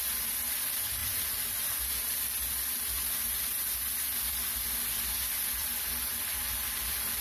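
Lima beans and tomato-chilli paste sizzling steadily in hot oil in a small frying pan over a gas burner.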